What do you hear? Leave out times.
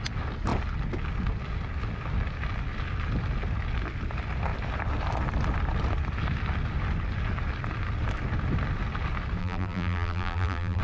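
Steady low rumble of wind buffeting a handlebar-mounted GoPro's microphone, mixed with the fat tyres rolling over a gravel track.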